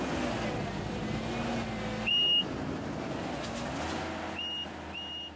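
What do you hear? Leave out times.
Kubota SVL90 compact track loader's diesel engine running under load while it works a tree puller, its pitch dipping and rising as the load changes, with several short high squeaks throughout.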